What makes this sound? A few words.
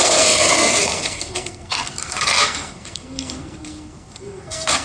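toy truck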